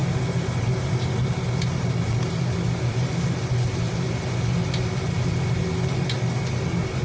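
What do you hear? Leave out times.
A steady low hum, like a distant engine or motor running, with a faint thin high tone over it and a few faint ticks.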